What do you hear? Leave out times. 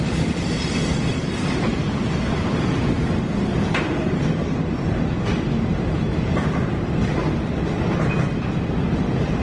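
Quarry train's hopper wagons rolling past in a steady rumble.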